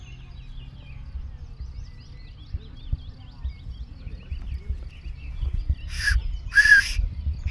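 Birds chirping faintly, then near the end three short, loud, shrill blasts blown on a whistle made from a plant stalk, the last a little longer.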